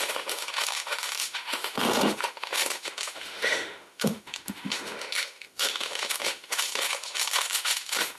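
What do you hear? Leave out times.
Packaging crinkling and rustling as it is handled and opened.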